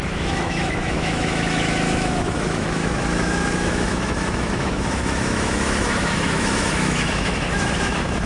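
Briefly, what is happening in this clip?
Go-kart engine running at speed around a track, heard from onboard with a dense rumble of the kart and air noise.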